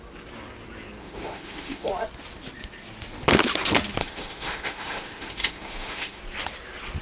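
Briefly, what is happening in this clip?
A dog barks.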